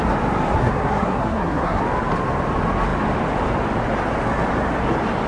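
Steady hum of distant road traffic, an even wash of noise with a faint wavering whine in it.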